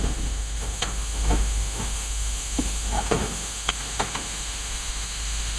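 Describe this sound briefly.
Sauce-coated beef short ribs sizzling on the hot grates of a Weber Genesis Gold gas grill, a steady hiss.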